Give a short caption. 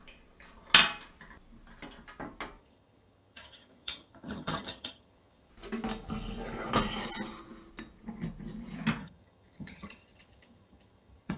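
Restored antique hand-cranked potato peeler being handled and assembled: sharp, irregular metal clicks and knocks as its cast parts, gear and perforated drum are fitted and tapped together.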